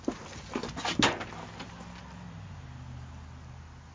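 Several knocks and clatters of loose debris being handled, the loudest about a second in.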